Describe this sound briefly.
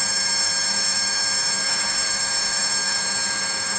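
Hot air rework gun blowing steadily, an even whine with several steady high tones, heating the device's frame to soften the screen adhesive.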